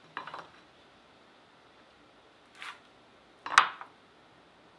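A few short scrapes and rubs of a pencil and speed square on wooden fence pickets during marking, with one sharper knock a little under four seconds in.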